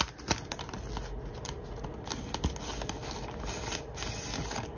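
Clear plastic bag crinkling and a paper napkin rustling as hands pull the napkin out of the bag, in scattered crackles that are thickest in the first second.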